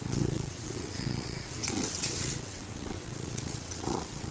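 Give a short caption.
Domestic cat purring softly and steadily while its head and chin are rubbed.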